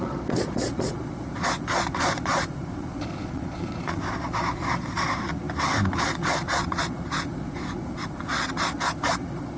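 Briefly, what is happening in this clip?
Bristle paintbrush working oil paint in short, quick scrubbing and dabbing strokes, coming in runs of several strokes with pauses between.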